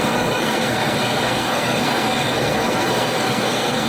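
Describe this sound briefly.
Metal lathe running steadily while turning a small valve part for a high-pressure hand pump, with a constant whine over the machine's running noise.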